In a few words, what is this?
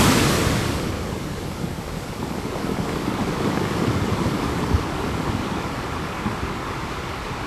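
wind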